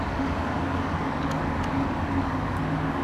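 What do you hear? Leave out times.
A steady low mechanical hum.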